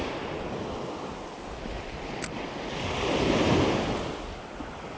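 Small surf waves breaking and washing up on a sandy beach, with wind on the microphone. One wave swells up and washes in about three to four seconds in.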